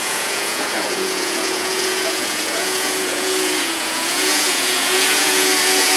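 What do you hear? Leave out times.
Small RC tricopter's brushless motors and propellers buzzing in flight, the pitch wavering up and down as the throttle is worked.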